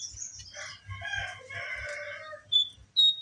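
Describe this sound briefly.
Cingcoang coklat (jongkangan) singing in bouts of quick high chirping phrases.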